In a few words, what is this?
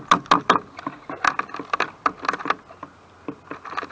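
tapping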